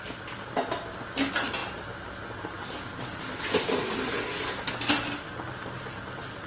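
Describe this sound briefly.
Pot of chicken tinola broth at a steady, bubbling boil.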